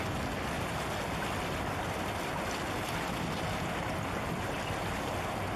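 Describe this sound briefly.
Steady wind buffeting the microphone over harbour water washing against the breakwater, with the low rumble of a large container ship passing close by.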